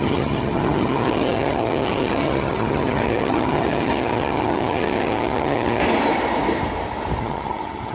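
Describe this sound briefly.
Freight train hauled by an E494 electric locomotive passing through a station.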